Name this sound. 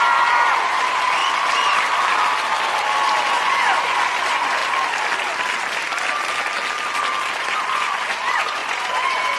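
applause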